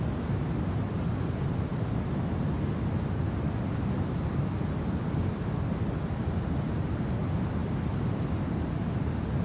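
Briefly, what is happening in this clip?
Steady pink noise: an even, unchanging rush, heaviest in the low end, with no breaks or events.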